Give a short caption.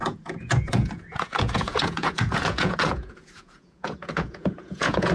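Hard plastic air-intake duct parts in a Toyota GR Yaris engine bay being handled and pushed into place.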